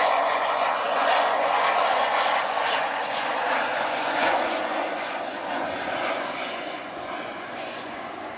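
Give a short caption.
Pilatus PC-12 single-engine turboprop touching down and rolling out on the runway.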